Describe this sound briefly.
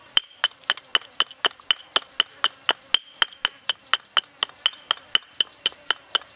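Wooden pestle pounding salt and black peppercorns in a stone mortar.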